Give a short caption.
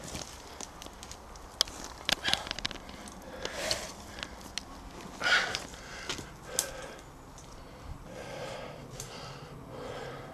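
Footsteps crunching through dry leaf litter, with twigs and branches cracking and brushing as someone pushes through woodland undergrowth. Short bird calls come and go in the background.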